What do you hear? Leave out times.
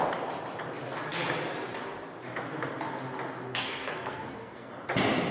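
Table tennis ball clicking off the rackets and bouncing on the table during rallies, a series of sharp irregular ticks.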